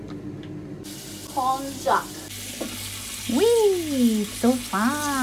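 Kitchen tap running water into a plastic strainer as konjac noodles are rinsed in the sink, starting about a second in and getting stronger. A voice slides up and down in pitch over it.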